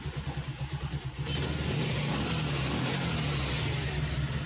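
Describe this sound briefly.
Bajaj Pulsar 150's freshly rebuilt single-cylinder four-stroke engine firing up on its first start after reassembly and running, with a fast even beat.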